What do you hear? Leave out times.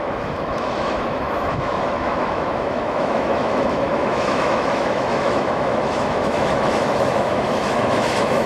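A diesel-hauled train of passenger coaches crossing a steel truss bridge: a steady rolling rumble of wheels on the bridge with repeated clacks over the rail joints.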